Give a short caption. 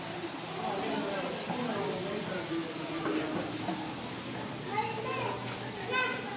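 Indistinct background chatter of people, children's voices among it, with no one speaking close to the microphone.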